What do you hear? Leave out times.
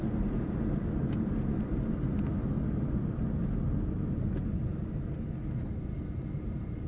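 Car driving on city streets, heard from inside the cabin: a steady low engine and road rumble.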